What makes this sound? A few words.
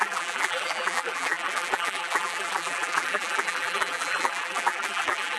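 applause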